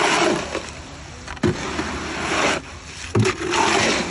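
Concrete mix being worked by hand in a steel wheelbarrow with a long-handled tool: gritty scraping strokes through the mix, three of them, with two sharp knocks in between.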